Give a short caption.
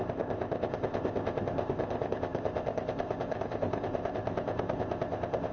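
Electric sewing machine stitching a straight seam at a steady speed: a rapid, even clatter of the needle going up and down.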